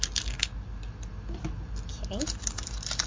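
Plastic-and-paper blister pack of a microneedling nano cartridge being torn open and handled: a run of crinkles, tearing and small plastic clicks.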